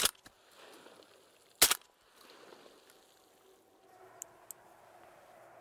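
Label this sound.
shotgun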